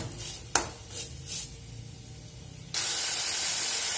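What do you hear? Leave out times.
Chopped onions, tomatoes and greens frying in oil in a steel kadai. A slotted spoon clicks against the pan as it stirs.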